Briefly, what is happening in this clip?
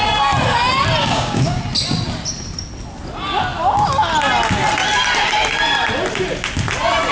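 Basketball game sounds on a hardwood gym floor: a ball dribbling and many short high sneaker squeaks as players run, with shouts from players and spectators.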